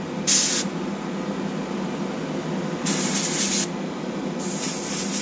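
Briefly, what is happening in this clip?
Airbrush spraying paint in short on-and-off bursts of hissing air.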